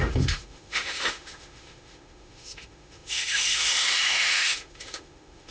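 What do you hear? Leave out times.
A chef knife's blade slicing through paper.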